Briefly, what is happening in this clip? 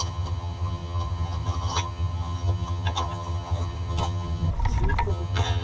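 Scattered metallic clicks and knocks from bicycles over a low steady rumble.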